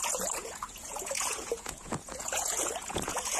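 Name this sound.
water splashing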